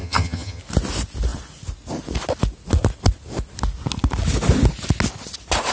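Irregular clicks, taps and rubbing as a smartphone is pushed and fitted into a phone case, handled right against the microphone.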